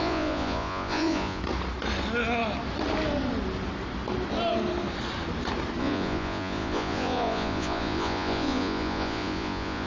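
Tennis balls struck with rackets in a rally: sharp pops come roughly once a second, with two louder hits about five and a half and eight seconds in. People's voices talk in the background throughout.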